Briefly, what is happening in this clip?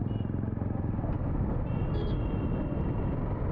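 Motorcycle engine running steadily at cruising speed, with wind and road noise.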